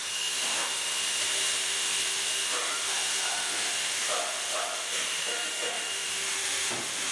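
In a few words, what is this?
mitre saw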